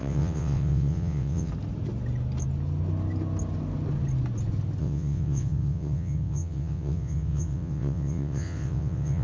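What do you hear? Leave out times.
2010 Ford Raptor's V8 engine running under load, heard from inside the cab. The revs rise and fall several times as the throttle is worked.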